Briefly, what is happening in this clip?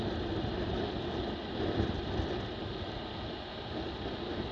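KTM 450 EXC single-cylinder four-stroke enduro engine running steadily under way.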